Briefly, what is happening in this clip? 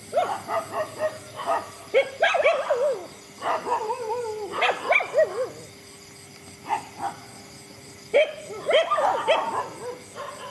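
Dogs barking and yipping in repeated bouts of quick calls, with short quieter pauses between the bouts.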